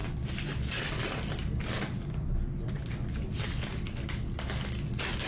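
Crinkling and rustling of trading-card pack wrappers and cards being handled: a string of irregular small crackles and clicks, quieter for a moment partway through.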